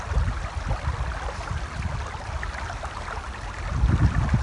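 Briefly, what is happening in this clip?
Shallow river running over stones, a steady rushing.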